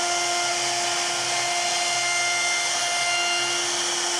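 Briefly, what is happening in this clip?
CNC router spindle running with a steady whine while its bit carves a relief pattern into a wooden panel, with a constant hiss of cutting. Higher tones come and go over the steady note as the bit moves.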